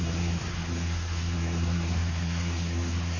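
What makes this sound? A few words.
boat engine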